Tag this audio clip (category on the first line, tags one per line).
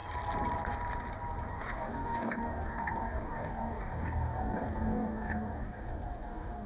Soundscapes > Nature
alice-holt-forest
raspberry-pi
phenological-recording
natural-soundscape
field-recording
meadow
nature
soundscape